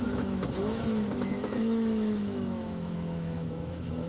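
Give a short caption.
Hillman Avenger's four-cylinder engine at full racing throttle, heard from inside the cabin.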